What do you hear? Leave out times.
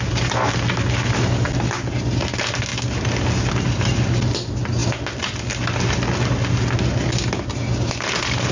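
Blocks of gym chalk crunching and crumbling as hands squeeze and break them apart: a dense, continuous run of crackles and crunches, over a steady low hum.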